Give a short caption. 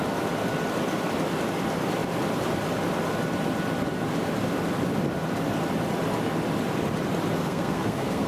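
Steady, loud rushing roar of steel-mill plant.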